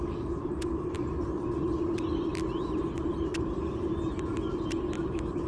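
Outdoor ambience picked up by a nest camera's microphone: a steady hum over a faint rumble, with faint high bird chirps and scattered sharp clicks.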